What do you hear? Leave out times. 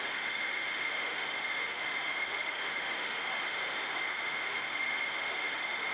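A high-speed beer-bottle case packer running on a packing line: a steady mechanical din with a constant high whine and several fainter high tones above it.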